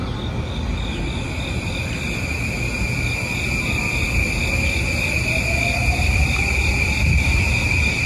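JR E235-1000 series electric train pulling away, its traction motors whining with a tone that rises in pitch as it gathers speed, over a low rumble of wheels on the rails. Insects chirp in a quick pulsing rhythm.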